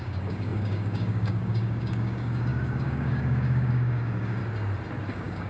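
A train running: a steady low engine drone that swells about half a second in and eases near the end, with a few sharp clicks over it.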